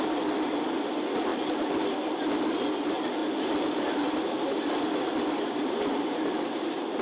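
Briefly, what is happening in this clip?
JR 205-series electric train running at a steady speed, heard from inside the car: a continuous rumble of wheels and running gear.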